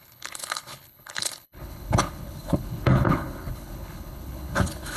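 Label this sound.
slime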